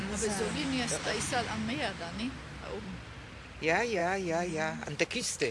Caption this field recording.
Im Gespräch mit zwei Anwohnerinnen.